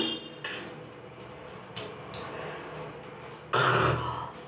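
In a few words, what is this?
throat hawking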